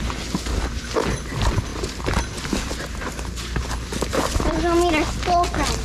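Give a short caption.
Footsteps of people walking along a grassy forest trail, an irregular run of soft steps throughout.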